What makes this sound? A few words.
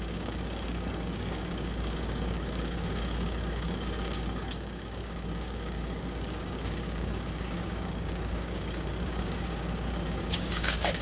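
wire handling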